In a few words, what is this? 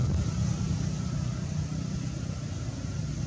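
ambient rumble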